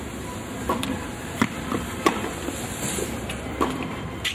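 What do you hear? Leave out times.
Tennis balls being hit back and forth in a rally on a hard court.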